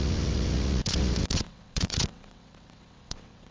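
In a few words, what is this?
tape hum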